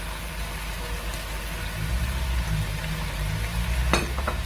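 Shredded cabbage and meat frying in fat in a wide pan, a steady sizzle. A single sharp click of the utensil on the pan near the end.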